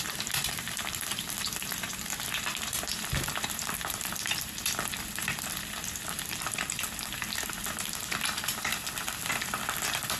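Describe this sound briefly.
An egg frying in hot oil in a skillet.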